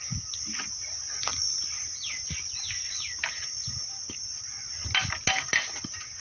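Crickets chirring steadily, with a few short descending bird calls about two seconds in. Near the end come three sharp knocks in quick succession, from the metal hand auger being handled as its bit is pulled up full of soil.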